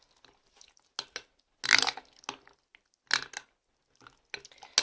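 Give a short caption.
Metal spoon stirring a thick casserole mixture in a glass bowl.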